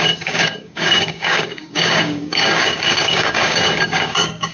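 Steel spoon stirring and scraping crisp fried poha kurkure sticks in a bowl, tossing them in spice powder. It makes a series of rasping, rustling strokes about twice a second, with a sharper knock near the end.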